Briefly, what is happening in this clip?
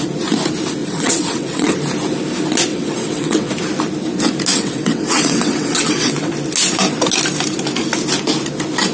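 Folding pocket knife (MCusta) shaving a dry wooden stick.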